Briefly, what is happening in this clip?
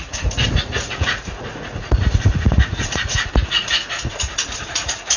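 Quick, irregular breathy panting.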